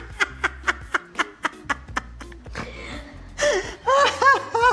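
Two women laughing hard: quick breathy pulses of laughter, then louder, high-pitched 'ha-ha' laughter from about three and a half seconds in.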